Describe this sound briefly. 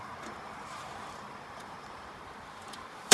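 Hinged metal compartment door on a food truck's body being worked.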